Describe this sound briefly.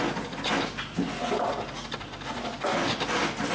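Havanese puppies playing and wrestling on a tile floor: irregular clicking and scrabbling of claws on the tiles and knocks of toys, with a few short puppy yips and growls now and then.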